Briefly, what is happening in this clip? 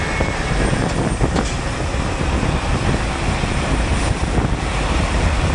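Wind and road noise rushing over a camera mounted outside the cab of a moving Scania R520 timber truck, with the truck's running engine as a low rumble underneath.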